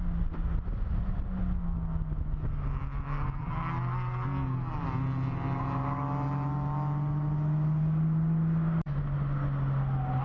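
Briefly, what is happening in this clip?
BMW E30 race car's engine heard from inside the cockpit, running hard at speed on a race track. Its pitch holds steady along the straights and drops and climbs again at gear changes and corners.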